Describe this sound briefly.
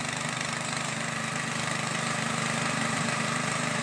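Small air-cooled engine running steadily under load, driving a floating fish-feed pellet extruder as pellets come out of the die.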